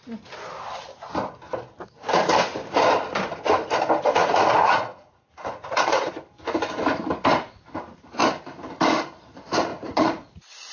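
Thin sheet metal being handled and shaped by hand on a wooden bench: a run of scraping, rubbing and rattling strokes. Some come close together, then single strokes about half a second apart.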